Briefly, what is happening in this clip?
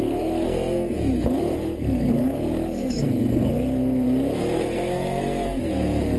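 Supercharged V8 engine of a Toyota Land Cruiser competition truck, heard from inside the cab, revving up and down under throttle.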